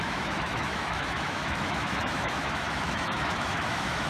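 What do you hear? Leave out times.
Issaquah Creek in a minor flood, muddy floodwater rushing fast through its channel in a steady, unbroken noise.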